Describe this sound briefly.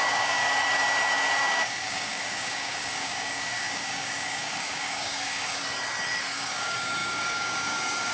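Embossing heat gun blowing steadily with a thin fan whine, melting embossing powder on a card panel.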